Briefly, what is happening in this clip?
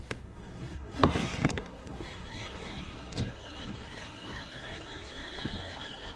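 Daiwa BG spinning reel being wound as a hooked fish is fought from a kayak.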